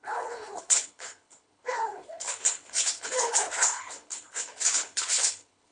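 Baby's high-pitched vocalizing: a few gliding squealy coos, then a run of quick breathy laughs, about four a second, in the second half.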